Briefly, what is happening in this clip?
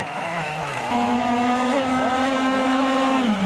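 Radio-controlled racing speedboat's engine running flat out at a high, steady pitch.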